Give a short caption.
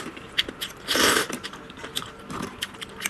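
Slurping and chewing of noodles and enoki mushrooms in chili sauce: quick wet sucking slurps and mouth smacks at an irregular pace, with brief louder slurps now and then.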